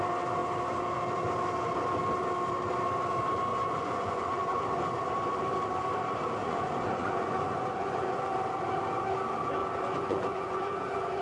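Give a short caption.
Wooden-bodied Bradfield electric motor car of Sydney's suburban railway running, several whining motor tones drifting slowly upward in pitch as it gathers speed, over a steady rumble of wheels on the rails.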